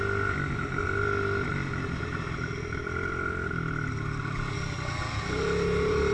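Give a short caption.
Dirt bike engine running under way, heard from on board the bike, with the revs rising and falling.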